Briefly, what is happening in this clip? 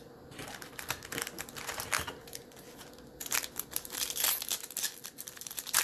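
Plastic foil wrapper of a Topps baseball card pack crinkling and being torn open by hand.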